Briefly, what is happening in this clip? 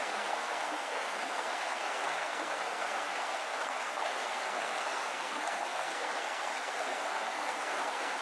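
Steady rush of a mountain stream, even and unchanging.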